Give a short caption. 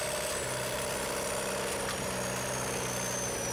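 Off-road 4x4 engines running steadily under load as the trucks work through deep mud.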